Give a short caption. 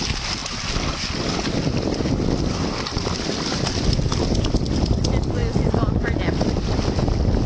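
Wind buffeting the microphone, with water splashing as dogs run through shallow seawater.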